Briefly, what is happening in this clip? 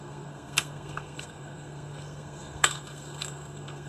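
Scattered sharp clicks and knocks of plastic parts as a Miyako hand mixer's gear housing is worked apart by hand.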